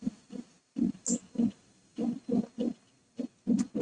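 Soft, irregular tapping of computer keyboard keys, about three taps a second, with one sharper click about a second in.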